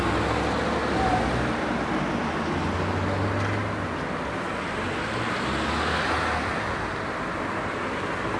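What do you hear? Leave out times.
Cars on a road.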